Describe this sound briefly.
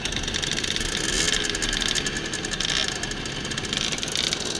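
Several small moped engines idling in a queue, ticking rapidly, with their pitch wavering up and down as riders blip the throttles.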